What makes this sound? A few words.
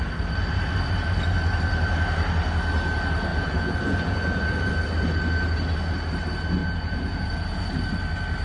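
freight train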